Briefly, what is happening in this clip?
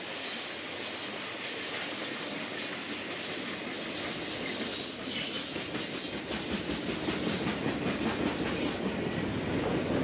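A freight train's diesel locomotive horn sounds three chord blasts.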